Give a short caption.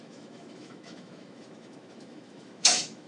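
Scattered knocks and clinks of metal pipe fittings, a pressure gauge and hand tools being handled on a workbench while gauges are fitted to a sprinkler valve's trim. There are about seven short knocks.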